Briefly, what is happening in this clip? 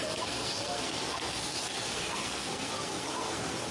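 Forest ambience: a steady background hiss with scattered short animal chirps and calls.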